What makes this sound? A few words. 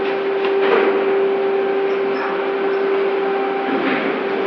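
crane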